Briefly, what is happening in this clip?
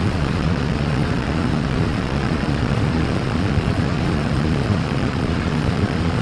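Steady rush of a mountain cascade and river: even, unbroken falling-water noise.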